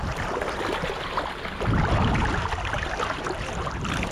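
Shallow seawater splashing and sloshing as a person wades through it, dragging a large tarpon held by the lip through the water alongside. The splashing grows louder about two seconds in.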